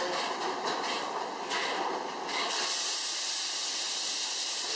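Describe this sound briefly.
300 hp Miller Improved stationary gas engine.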